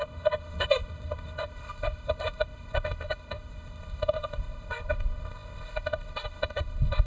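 Nokta Velox One metal detector chattering: a string of short, irregular beeps, several a second, as the coil sweeps. These are false signals, which the user puts down to electromagnetic interference (EMI) from nearby buildings or a school.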